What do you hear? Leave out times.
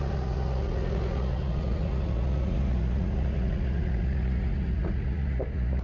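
A large engine running steadily at a low, even pitch.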